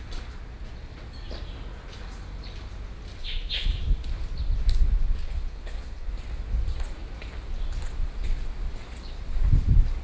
福鎮廟, 壯圍鄉新社村 - In the temple
In the temple plaza, Traffic Sound, Birdsong, Small village
Zoom H6 MS+ Rode NT4
Zhuangwei Township, Yilan County, Taiwan, 29 July 2014, 12:13